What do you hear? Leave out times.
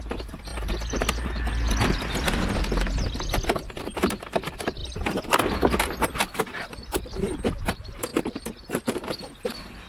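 Handling noises from working a door-handle release cable through the inside of a van's rear door.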